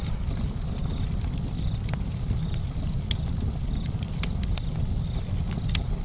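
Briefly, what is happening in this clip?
Wood fire burning: a steady low rumble of flames with frequent sharp crackles and pops from the burning logs.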